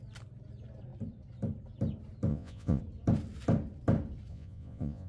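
Even knocks from food being prepared by hand, about two to three a second, starting about a second in after a low steady hum.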